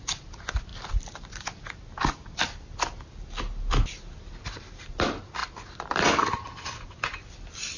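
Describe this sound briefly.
Irregular bursts of crinkling and crackling from plastic containers being handled while glitter is shaken onto slime and cups of foamy slime are squeezed.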